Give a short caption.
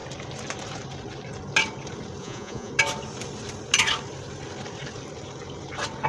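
Metal spatula scraping and knocking against a wok while stir-frying napa cabbage, about ten irregular strikes and scrapes, over a steady hiss of the vegetables frying.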